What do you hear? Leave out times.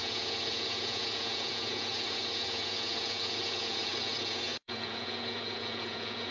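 Metal lathe running under power, its cutting tool taking a cut on a metal ring held in the chuck: a loud, steady machine whine with many steady tones.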